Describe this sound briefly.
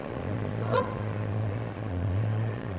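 Narrowboat engine running steadily at cruising speed.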